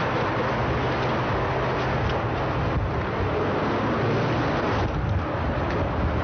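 Loud, steady road traffic noise with a low engine hum.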